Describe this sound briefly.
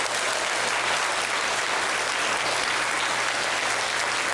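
A large audience of schoolchildren applauding, breaking out suddenly and keeping up steadily.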